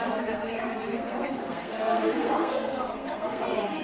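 Many women's voices chatting at once, overlapping into an indistinct hubbub with no single voice standing out.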